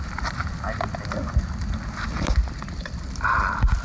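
Small wood campfire of sticks and split kindling crackling, with scattered sharp pops, the loudest about halfway through.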